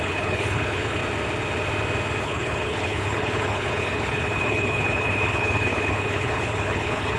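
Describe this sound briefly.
Steady mechanical hum and hiss from a running appliance motor, with a thin high-pitched whine held throughout.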